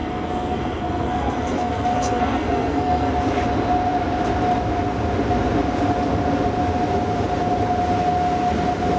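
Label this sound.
freight train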